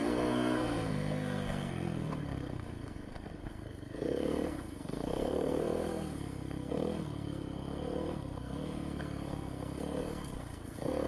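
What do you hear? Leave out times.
Yamaha YZ dirt bike engine being ridden, its pitch rising and falling again and again as the throttle is opened and closed, with several louder surges.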